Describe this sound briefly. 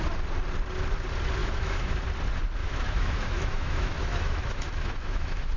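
Diesel tractor engine running steadily under load while pulling a plough, with a faint steady whine in its note.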